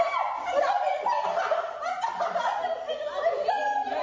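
A group of adults laughing and chuckling together, several voices overlapping.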